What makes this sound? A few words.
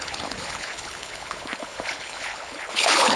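kayak paddle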